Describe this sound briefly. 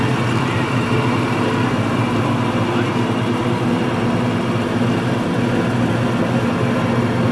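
Classic 1950s Chevrolet engine idling steadily and loudly.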